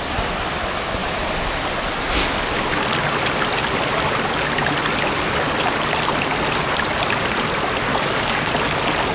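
Mountain creek rushing over small rocky cascades, a steady wash of water. One brief knock about two and a half seconds in.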